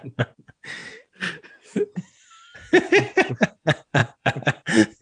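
Several men laughing in quick, short pulses, softer at first and then louder from about halfway through.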